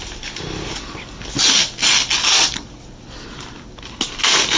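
Wrapping paper being torn and crinkled by hand: a few short rustling rips between about one and a half and three seconds in, and a louder one near the end.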